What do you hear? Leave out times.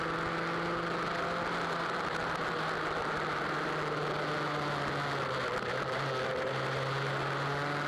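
Vintage West Bend two-stroke kart engine running hard under throttle, heard onboard.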